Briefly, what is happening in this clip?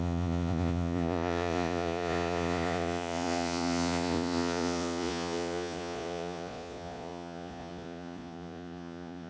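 Drag-racing cars' engines revving and running loud, mostly at held pitches.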